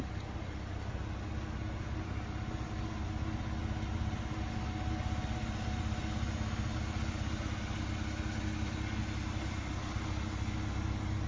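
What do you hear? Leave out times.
Morgan Roadster 3.7's V6 engine idling steadily.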